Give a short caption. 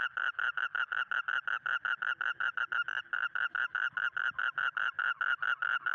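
Male Asian common toad calling with its throat sac inflated.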